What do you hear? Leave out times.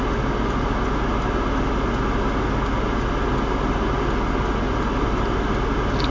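Steady hum of a car standing still with its engine idling, heard from inside the cabin, with a few faint, short high chirps.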